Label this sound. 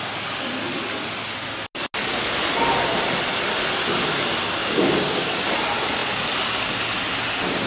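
room ambience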